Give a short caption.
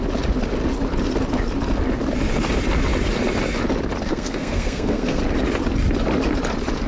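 Mountain bike riding fast down a dirt trail: tyres rolling over dirt and the bike clattering, a steady rattle full of small knocks.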